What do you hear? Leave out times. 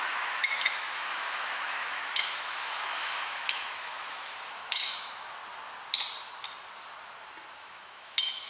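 Steel spanner clinking and tapping against the metal parts of a Hobart mixer's gear housing: about a dozen sharp, ringing metallic clinks at irregular intervals, some in quick pairs. A steady hiss in the background slowly fades.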